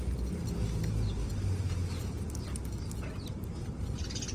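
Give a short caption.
Small birds feeding at a backyard feeder.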